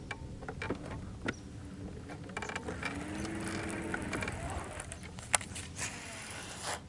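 A fishing reel being cranked as a lure is retrieved: a mechanical whirring and clicking with scattered ticks, thickest a few seconds in, and a brief low hum near the middle.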